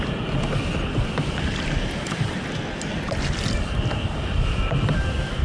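Water washing and lapping against the plastic hull of a Hobie Outback fishing kayak, with wind rumble on the microphone and a few sharp clicks and knocks scattered through it.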